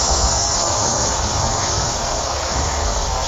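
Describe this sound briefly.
Insects singing in a steady high-pitched drone over a low rumble.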